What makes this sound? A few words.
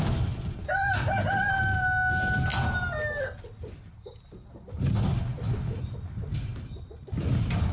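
chicken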